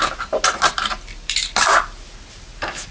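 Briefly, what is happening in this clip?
Plastic blister pack of a Hot Wheels car being opened by hand, crinkling and crackling against its cardboard backing card.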